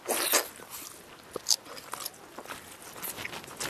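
Close-up eating sounds: biting and chewing food, with scattered small wet clicks from fingers mixing pakhala (rice in water) in a bowl. The loudest burst comes just after the start; lighter clicks follow.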